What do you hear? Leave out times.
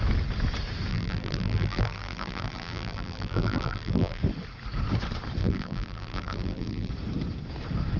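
Mountain bike riding a dirt singletrack: wind rushing over the camera microphone and tyres rolling over dirt and leaves, broken by many short knocks and rattles as the bike goes over bumps.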